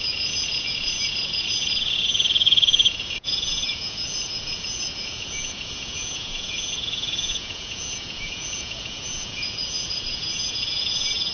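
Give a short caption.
Night insects chirping in regular, repeated high bursts.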